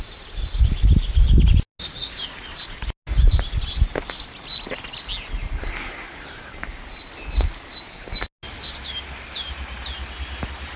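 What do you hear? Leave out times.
Wild songbirds singing outdoors, with one bird repeating a short high note several times in a row, over and over.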